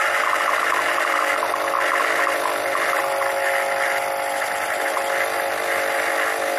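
Pod coffee machine brewing: its pump hums steadily while two thin streams of coffee run into a ceramic mug, with light ticks of liquid early on. The hum cuts off suddenly near the end.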